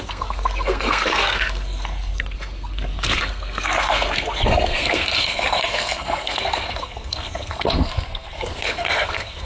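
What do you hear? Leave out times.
Hands sloshing and squelching through thick, watery pond mud, with irregular wet splashes and a few sharp slaps.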